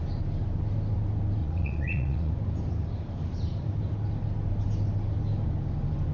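Steady low hum of distant city traffic, with scattered short, high bird chirps over it and one clearer, slightly lower call about two seconds in.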